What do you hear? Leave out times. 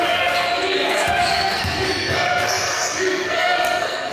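A basketball being bounced and dribbled on a wooden sports-hall court, in a run of short thumps, with players' voices calling out over it, all echoing in the large hall.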